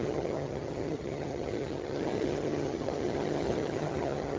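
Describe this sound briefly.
Atlantic surf breaking and washing over a rocky shore, a steady rush of water, with wind buffeting the microphone.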